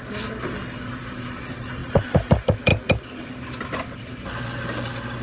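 Espresso machine steam wand hissing as it steams milk in a stainless steel pitcher, over the machine's steady hum. About two seconds in comes a quick run of about six thumps.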